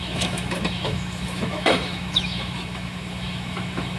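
Two sharp knocks, the louder one about two seconds in and a softer one near the end, over a faint steady low hum, with a bird's short falling chirp between them.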